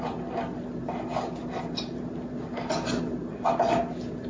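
Knife cutting raw chicken against a wooden cutting board: faint, irregular scraping strokes, with a couple of slightly louder scrapes about three seconds in.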